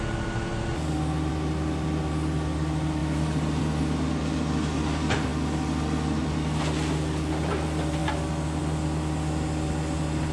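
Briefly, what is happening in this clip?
Septic pump truck's engine and vacuum pump running steadily, drawing out the old septic tank through the suction hose.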